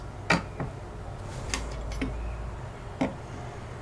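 Handheld battery spot welder firing pulses through its copper electrodes to weld a nickel strip onto a lithium cell: three sharp snapping clicks about a second and a half apart, with a few fainter ticks between.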